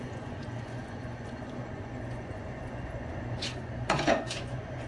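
Chicken broth poured from a stockpot onto rice in a smaller pot, a steady pouring sound, with a few sharp clanks of pots about four seconds in, the loudest sounds here.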